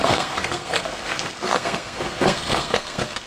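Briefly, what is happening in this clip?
A fabric backpack being handled: irregular rustling and scraping of the cloth and straps as hands grab, turn and lift it, with a few sharper knocks.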